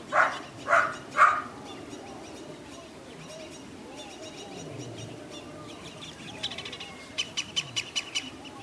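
Belgian Malinois puppy barking four times in quick succession, about half a second apart. Later come birds chirping, with two quick runs of sharp high chirps near the end.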